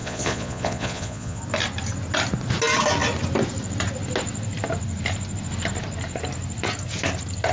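Hand mixing a thick batter of catla fish roe, gram flour, onion and green chilli in a small bowl: irregular soft patting and clicking, with a few sharper knocks, the loudest about two and a half seconds in.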